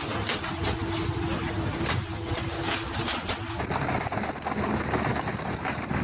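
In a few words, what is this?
fish landing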